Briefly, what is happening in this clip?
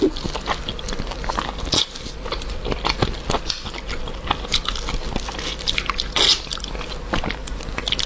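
Close-up eating sounds: wet chewing and lip smacking with many short sharp mouth clicks as soft steamed fish is eaten by hand.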